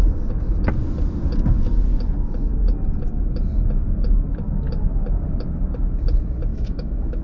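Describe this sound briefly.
Car cabin noise.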